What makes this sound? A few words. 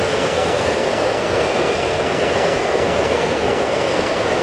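train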